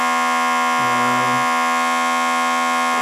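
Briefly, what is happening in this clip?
Small vacuum pump of a pick-and-place machine running with a steady hum, holding a picked-up SMT component on the needle.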